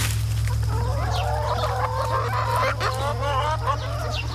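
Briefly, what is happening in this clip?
A flock of hens clucking and calling over freshly scattered cabbage leaves.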